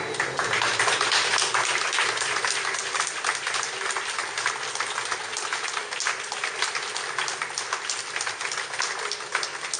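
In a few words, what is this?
applause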